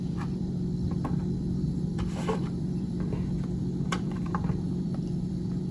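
A few light, scattered clicks and taps as a pointed utensil pokes holes in a habanero pepper on a wooden cutting board, the sharpest about four seconds in, over a steady low hum.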